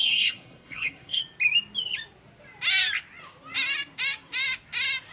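Caged drongo singing a varied string of harsh, squawky calls and short clear whistles, then a run of about five buzzy notes, roughly three a second, in the second half.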